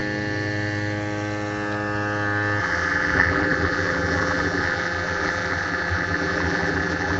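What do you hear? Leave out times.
Steady mechanical hum made of many fixed tones.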